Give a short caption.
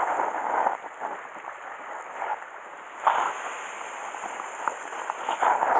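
Sea surf washing against rocks.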